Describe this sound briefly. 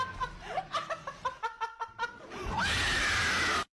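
High-pitched laughing in quick, evenly spaced bursts.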